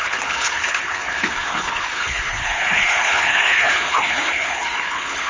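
Electric heat gun blowing steadily, with a few light clicks in the first second and a half.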